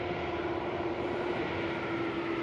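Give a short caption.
Jet airliner engines running: a steady whine over a wash of jet noise.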